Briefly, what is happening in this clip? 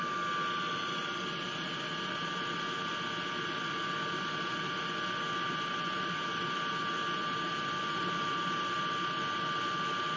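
Spindle of a DIY CNC lathe running at speed, a steady high-pitched motor whine that has just finished spinning up, its upper tones wavering slightly a couple of times.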